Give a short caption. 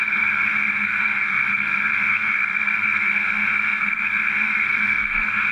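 Gilmour Foamaster hose-end foam sprayer spraying soapy water from the garden hose: a loud, steady hiss of water rushing out of the nozzle.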